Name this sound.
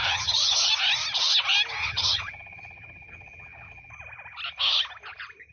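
quail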